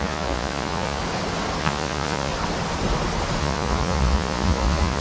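Wind buffeting the microphone: a steady hiss with a gusty low rumble. There is a single faint click about one and a half seconds in, and a low steady hum joins about halfway through.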